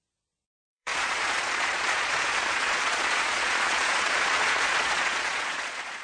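A crowd applauding: dense clapping that starts abruptly about a second in, after silence, and fades out near the end.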